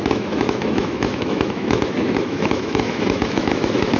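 Fireworks going off in a rapid, unbroken string of bangs and crackles, several a second.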